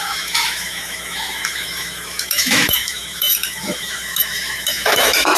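Cutlery clinking and scraping against a plate during a meal: scattered short clicks, sparse at first, then a denser run of louder clinks about five seconds in.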